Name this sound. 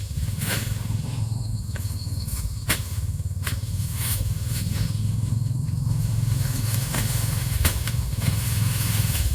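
knocks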